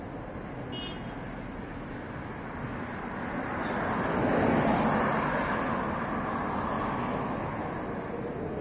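Road traffic noise, with a vehicle passing close by: it swells to its loudest about four and a half seconds in, then slowly fades.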